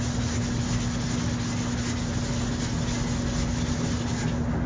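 A polishing pad rubbed quickly up and down a steel Crosman 760 air rifle barrel, polishing it to a shine: an even run of hissing strokes, about four a second, that stops about four and a half seconds in.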